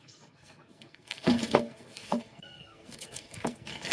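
A few sharp knocks and clatters of wooden workpieces being handled and set down on a wooden workbench, with light rubbing and shuffling between.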